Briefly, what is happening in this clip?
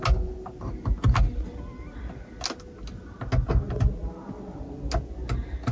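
Scattered light clicks and taps at the ORA Good Cat's overhead console.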